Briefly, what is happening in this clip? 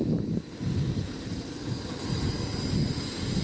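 Pahl Taurus two-stage model turbine of a large RC Mi-24 helicopter running on the ground before take-off, its high whine slowly rising as it spools up, over an uneven low rumble.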